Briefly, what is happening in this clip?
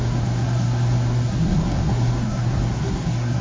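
Steady low electrical hum made of several even tones, the background noise of the recording setup, with a few faint ticks.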